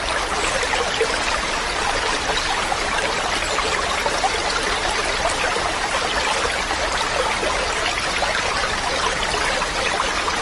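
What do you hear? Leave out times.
A stream flowing steadily: an even, unbroken rush of running water.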